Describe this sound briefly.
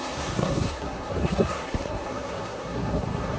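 A man's voice calling out in several short rising-and-falling cries.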